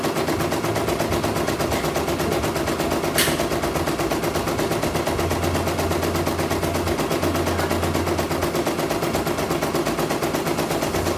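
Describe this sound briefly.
CNY E900 computerized embroidery machine running and stitching a lettering design: a rapid, even tapping of the needle strokes at a steady pace.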